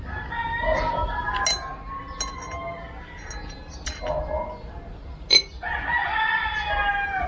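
Two long pitched bird calls, one about half a second in and a longer one near the end that falls in pitch as it ends. Between them come a few sharp metal clinks from the scooter torque drive's metal parts being handled, the loudest just before the second call.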